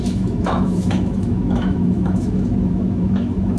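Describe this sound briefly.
A rolling dough cutter pushed through a sheet of soft treat dough on parchment paper: soft squishy scraping with irregular faint ticks, over a steady low hum.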